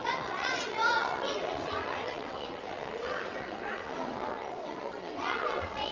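A group of children chattering and calling out over one another, many voices at once with no single clear speaker.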